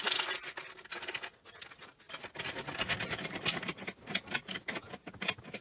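Metal hand tools clinking and rattling, a quick run of clicks with a short lull about one and a half seconds in.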